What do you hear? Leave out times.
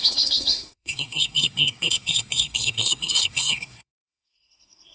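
Small songbirds calling.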